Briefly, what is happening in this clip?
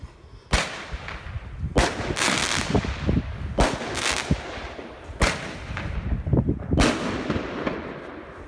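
Homemade firecracker cake of fused thunder-type bangers going off.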